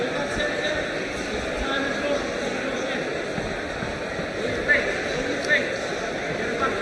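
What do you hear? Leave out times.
Steady hubbub of a boxing crowd in a hall, with scattered shouts and a few short, sharp knocks.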